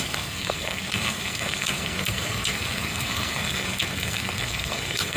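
Someone chewing crisp young kedondong (ambarella) fruit: about eight short, sharp crunches and mouth clicks at uneven intervals.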